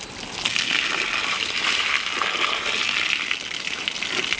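Water gushing and splashing as it is emptied out of a plastic gallon jug that has been shot through, spilling onto a wet table and falling to the ground below.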